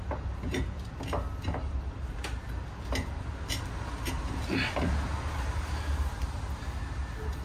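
Scattered light clicks and metallic knocks at irregular intervals, with the loudest about halfway through and near the end. They come from an Endless monoblock racing brake caliper and its hardware being handled and worked loose on its mount by hand during removal.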